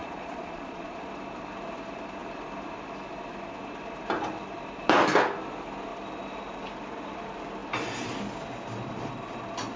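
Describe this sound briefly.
Hand hammer striking a hot steel blank on an anvil to straighten it, each blow sharp with a short ring.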